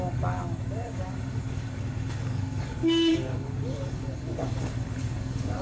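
A vehicle horn gives one short toot about three seconds in, over a steady low hum.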